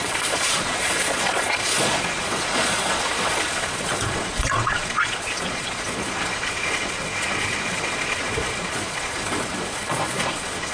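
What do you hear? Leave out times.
Handling sounds of camp cooking inside a van: sharp clicks and knocks of a metal mug and utensils, and milk poured from a carton into a titanium mug, over a steady hiss of rain on the van.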